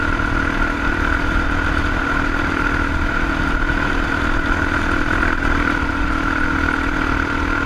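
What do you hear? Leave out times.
Dual-sport motorcycle engine running at a steady cruising speed while riding a dirt road, a constant engine note over a low rumble.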